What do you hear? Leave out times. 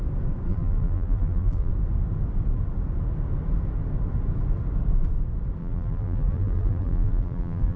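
Cabin sound of a Range Rover Evoque with a 2.0-litre four-cylinder petrol engine and 9-speed automatic.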